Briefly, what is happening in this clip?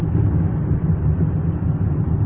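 Steady low rumble of a car being driven, heard from inside the cabin.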